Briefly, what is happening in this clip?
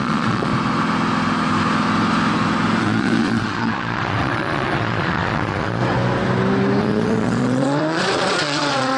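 Cars accelerating hard one after another, engines revving up with climbing pitch and dropping back at gear changes, several times over.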